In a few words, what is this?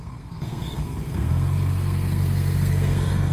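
bulldozer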